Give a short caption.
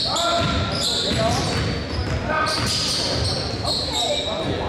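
Basketball game in a school gym: a basketball bouncing on the hardwood court, short high squeaks and players, benches and spectators shouting and talking over each other, echoing in the large hall.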